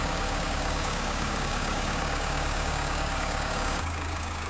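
Rough-terrain telescopic forklift's engine running steadily, heard from the work basket up on its boom. The engine note changes about three and a half seconds in.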